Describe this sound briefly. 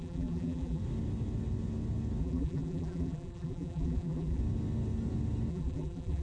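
Cabin noise of a Boeing 737-800 at take-off thrust, its CFM56-7B turbofans running with a steady low rumble and several steady hums through the take-off roll and initial climb.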